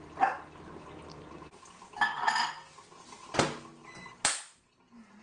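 A sudden sharp bang about four and a half seconds in, a second after a lighter knock; it sounds startling, like a gunshot.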